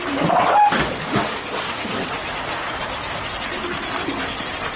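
Seal giving a loud, harsh call about half a second in and a shorter one just after, over steady rushing water: an adult seal protesting at a younger seal climbing onto her rock.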